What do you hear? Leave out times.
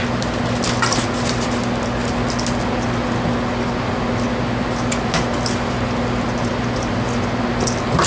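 A cat's paws and claws tapping and scuffing on a laminate floor and cardboard in scattered short clicks, with one louder scuffle late on, over a low steady hum.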